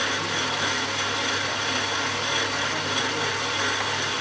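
Manual metal lathe running steadily, its chuck spinning while the tool cuts the metal workpiece, a constant motor hum under the cutting noise.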